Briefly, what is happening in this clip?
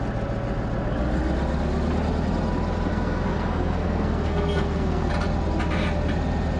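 Caterpillar D11 bulldozer's diesel engine running under heavy load as it drags tractors and a dump truck on tow straps; the steady engine drone shifts in pitch a few times, with occasional sharp clanks.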